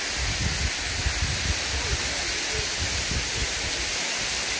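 Waterfall pouring down a rock face: a steady, even rush of water, with irregular low rumbles underneath.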